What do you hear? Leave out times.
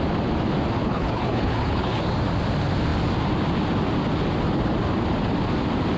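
Unlimited hydroplane's turbine engine running at racing speed, a constant heavy noise with a thin, slightly wavering high whine. Dense rush of wind and water over the hull, heard from onboard the boat.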